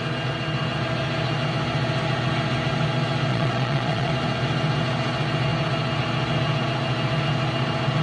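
Metal lathe running steadily at speed, spinning a rotary demagnetizer in its chuck: an even motor and gear hum with several fixed pitches.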